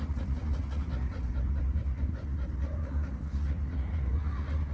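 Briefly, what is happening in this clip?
Red fox panting quickly right up against the microphone, with a steady low rumble on the microphone underneath.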